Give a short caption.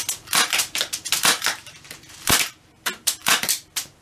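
Glock 19 BB pistol firing a full magazine into an iPhone 6 screen, the BBs cracking the glass. It sounds as a string of over twenty sharp cracks.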